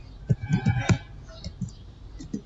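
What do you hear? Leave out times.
Typing on a computer keyboard: irregular keystrokes with short pauses between runs of keys.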